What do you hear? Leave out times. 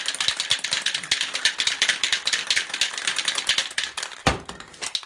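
Aerosol spray paint can spraying matt black paint in two long spells of steady hiss.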